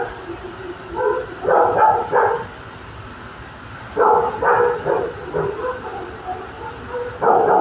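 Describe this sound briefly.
Shelter dog barking in repeated bursts of a few barks each, about seven bursts with short pauses between them.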